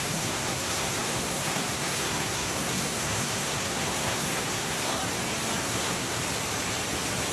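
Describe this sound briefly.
Waterfall: water pouring over rocks into a shallow pool, a steady, even rush of white water.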